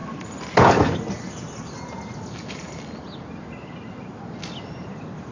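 A heavy wooden hatch drops with a single loud thud about half a second in. A quiet outdoor background follows, with a few faint high chirps.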